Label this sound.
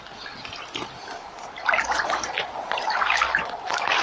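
footsteps in water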